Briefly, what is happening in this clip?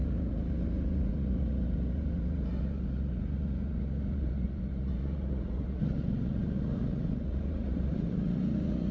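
Motorcycle engine running under way, heard from the bike itself. The revs climb and fall back several times with throttle and gear changes.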